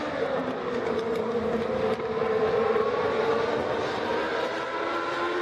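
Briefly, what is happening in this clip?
Several Legends race cars' Yamaha four-cylinder motorcycle engines running at racing speed on an oval, their overlapping engine notes slowly rising and falling as the cars go through the turns.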